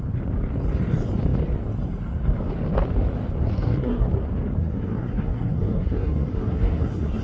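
Steady low rumble of distant heavy engines, mixed with wind buffeting the microphone, with one short knock about three seconds in.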